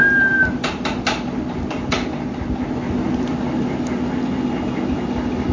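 A short whistle that rises quickly and then holds one steady note for about half a second, followed by four sharp clicks about a half to one and a half seconds in, over a steady low hum.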